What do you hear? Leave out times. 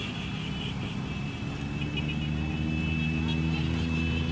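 A procession of small motorcycles riding past at low speed, many engines running together.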